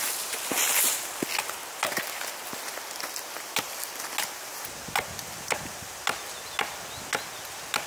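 Small hunting axe chopping the end of a birch branch against a wooden chopping block to carve a point: about a dozen sharp chops. The chops are lighter and uneven at first, then fall steadily at about two a second from about halfway through.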